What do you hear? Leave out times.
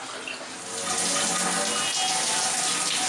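Shower running.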